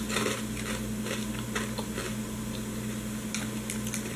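Someone chewing a black pepper dipper snack: faint, irregular crunches and mouth clicks over a steady low hum, with a sharper click or two near the end.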